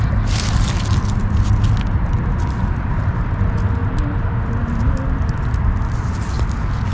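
Footsteps crunching on river gravel and rocks, an irregular run of sharp crunches that is densest about half a second in, over a steady low rumble.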